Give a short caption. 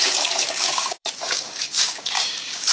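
Water poured from a plastic jerrycan into a basin of chopped managu and spinach leaves to wash them.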